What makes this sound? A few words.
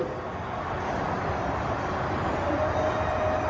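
ballpark ambience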